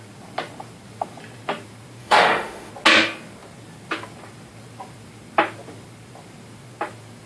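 A series of sharp clicks and knocks from hands and a soldering iron working inside a wooden subwoofer cabinet. Two much louder knocks, a little over two and three seconds in, each ring briefly.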